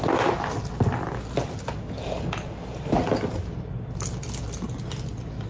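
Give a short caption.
Handling noises from small jewelry and keychains being picked out of shredded paper filler.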